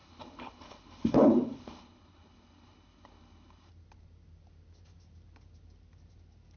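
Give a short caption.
Typing on the Xiaomi Pad 5 keyboard case: many soft key clicks.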